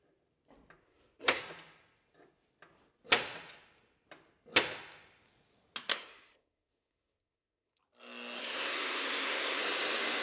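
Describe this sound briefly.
Five sharp snaps, a spring-loaded automatic center punch marking a steel bar.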